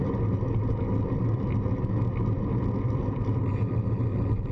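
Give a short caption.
Steady, loud rumble of wind and road vibration picked up by a GoPro riding in its housing on a bicycle's handlebars while pedalling along a paved path.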